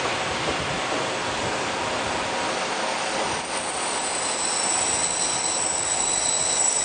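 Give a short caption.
A model S-Bahn train running over the layout's track.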